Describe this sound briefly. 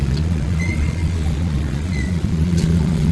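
Street traffic rumble from passing motorbikes and cars.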